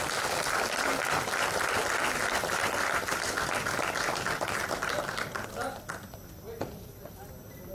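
Audience applauding: many hands clapping, swelling quickly, then dying away about five and a half seconds in.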